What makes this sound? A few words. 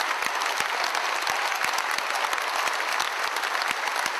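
applause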